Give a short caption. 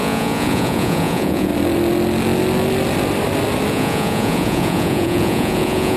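Shelby Cobra's V8 at full throttle on a drag-strip pass, the revs climbing and dropping back at each shift.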